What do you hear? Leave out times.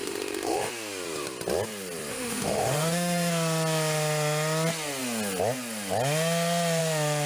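Big-bore Jonsered chainsaw from the 910/920/930 series run at full throttle in a cut, its engine note repeatedly pulling down and recovering as the chain bites. The chain is dull and badly filed, with the rakers cut down, so it grabs and throws fine dust rather than chips; the owner says it needs a new chain.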